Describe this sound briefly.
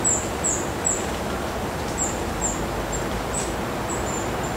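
Outdoor natural ambience: runs of short, very high-pitched chirps repeat throughout over a steady background hiss.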